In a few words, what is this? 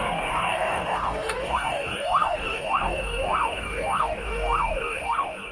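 siren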